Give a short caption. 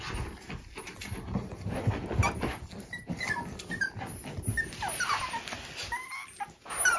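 Young puppies whimpering and squeaking in many short, high calls as they play together, over scuffling and rustling on bedding.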